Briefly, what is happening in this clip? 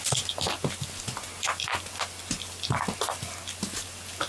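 Scattered light taps and knocks as cats pounce on and bat a toy mouse on a string across foam floor mats.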